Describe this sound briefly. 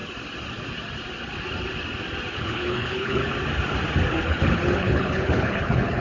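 E231-500 series electric commuter train pulling away from a standstill: its motor whine rises steadily in pitch as it picks up speed, over a rumble of wheels on rail that grows louder until the cars are rushing past.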